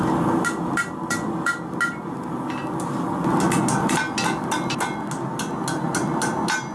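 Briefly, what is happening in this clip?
Ball-peen hammer forging hot steel on an anvil.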